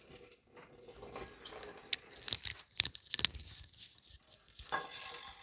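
Rustling and crackling handling noise, with a cluster of sharp clicks and crackles between about one and a half and three seconds in.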